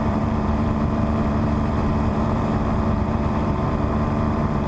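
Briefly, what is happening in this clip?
Paramotor engine and propeller running steadily in flight, one even drone that holds the same pitch throughout.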